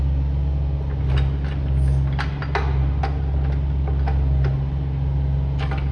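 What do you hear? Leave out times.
Mini excavator's engine running steadily at a distance.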